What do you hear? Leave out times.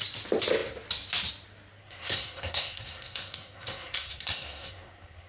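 A dog's plastic cone collar knocking and scraping on a wooden floor, mixed with the dog's claws clicking, in irregular bursts of taps with short lulls.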